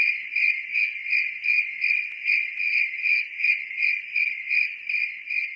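Crickets chirping in a steady pulsing trill, about three pulses a second, fading out near the end.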